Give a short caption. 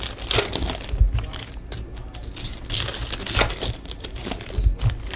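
Trading-card pack wrappers crinkling and tearing as packs are opened by hand, with cards rustling as they are handled and sorted.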